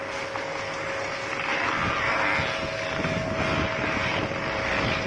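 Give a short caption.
Motorised oil chekku running, its pestle turning through oilseed pieces in a steel mortar: a steady motor hum under an uneven crushing, grinding noise.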